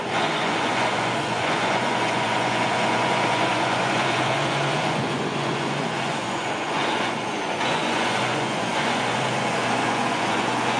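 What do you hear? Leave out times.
Diesel engine of a 2007 Sterling Acterra flatbed dump truck running steadily at idle. Its tone shifts a little as it drives the hydraulic hoist that tips the flatbed dump body up.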